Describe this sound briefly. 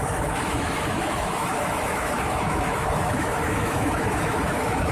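Tuk-tuk (auto-rickshaw) running steadily at speed: engine drone under a loud, even rush of road and wind noise.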